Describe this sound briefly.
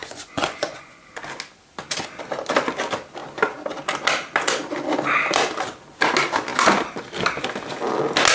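Cardboard and plastic toy packaging being handled: a busy run of clicks, taps and rustling.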